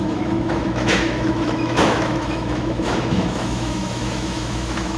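Steady hum of a supermarket's equipment, with a faint thin tone, and three short knocks about a second apart in the first half.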